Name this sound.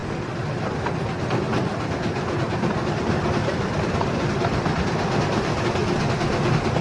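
steam locomotive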